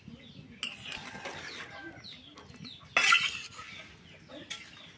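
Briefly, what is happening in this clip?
Domestic chickens clucking.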